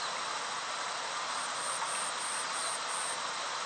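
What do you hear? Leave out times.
Steady outdoor hiss of insects and ambience, with a very high-pitched insect call.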